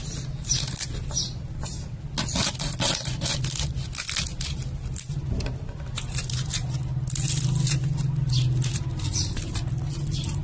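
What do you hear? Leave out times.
Dried limes being broken apart by hand to pick out their kernels: an irregular run of crisp cracks, snaps and crinkles, with denser bursts of crackling now and then.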